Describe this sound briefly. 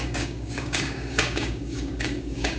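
A tarot deck being shuffled by hand.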